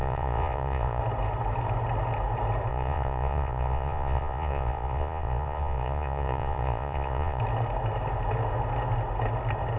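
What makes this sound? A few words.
wind noise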